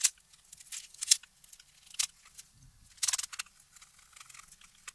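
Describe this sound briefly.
A knife blade scraping and prying dry pastedown paper off book board: irregular short, scratchy scrapes and crackles as the paper lifts away in flakes.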